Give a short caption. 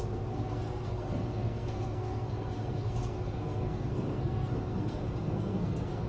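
Diesel railcar heard from inside the passenger cabin: a steady, even low hum with two steady whining tones above it and faint light ticking.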